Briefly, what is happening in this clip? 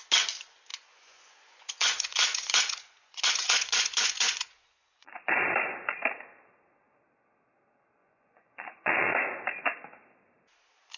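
Legends Makarov Ultra CO2 blowback BB pistol fired in quick strings of shots, each a sharp crack with the clack of the slide cycling back.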